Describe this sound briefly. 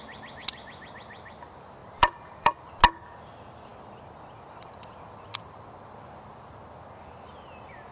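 Sharp knocks of a Spyderco Paramilitary 2 folding knife struck hard against a wooden board to test whether its lock will fail, mostly in sets of three in quick succession; the lock holds.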